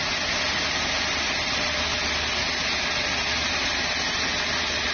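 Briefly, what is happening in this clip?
Large band sawmill running steadily, its wide blade sawing lengthwise through a trembesi (rain tree) log.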